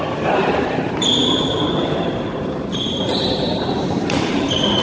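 Badminton rackets striking a shuttlecock in a rally, about three sharp hits roughly a second and a half apart, with high-pitched squeaks between them and echo from the hall.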